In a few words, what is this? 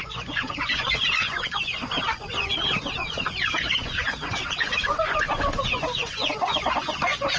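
chicken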